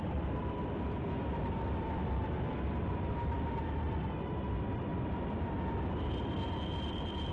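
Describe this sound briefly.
Meneghino metro train of Milan's Line 1 arriving at the station.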